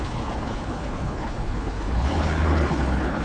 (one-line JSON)
{"title": "Köln, Richard-Wagner-Str. - living situation", "date": "2010-10-10 14:10:00", "description": "backyard, slightly strange living situation, inbetween designed appartments and social housing", "latitude": "50.94", "longitude": "6.93", "altitude": "56", "timezone": "Europe/Berlin"}